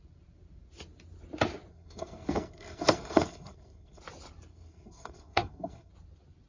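Stiff paper shopping bag being tipped open and the paper wrapping inside handled: a run of uneven rustles and crackles, sharpest about one and a half, two and a half and five and a half seconds in.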